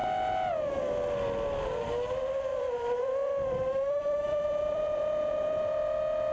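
FPV racing quadcopter's motors and propellers whining at speed, picked up by the onboard camera. The pitch drops about half a second in, wavers, then holds steady through the second half.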